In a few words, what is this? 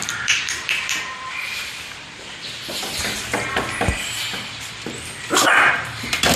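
puppy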